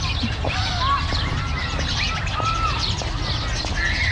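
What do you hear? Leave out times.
Many small birds chirping and calling all at once, a dense chorus of short, quick notes over a low steady rumble.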